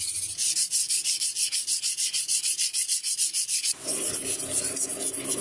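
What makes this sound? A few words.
hand sanding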